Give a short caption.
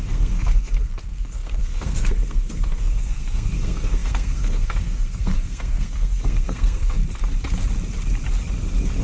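Wind buffeting the microphone and the clatter and knocks of a mountain bike riding fast down a rough dirt trail.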